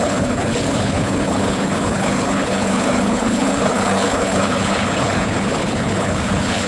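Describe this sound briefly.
AgustaWestland AW139 helicopter running steadily on the ground, its twin turboshaft engines turning the main rotor, with an even, unchanging pitch.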